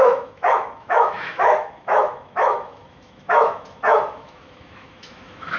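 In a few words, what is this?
dog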